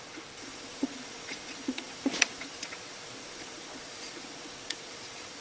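Irregular light clicks and taps of wire connectors and metal terminals being handled inside a sawmill's drum-switch electrical box, the sharpest pair about two and a half seconds in, over a faint steady hum.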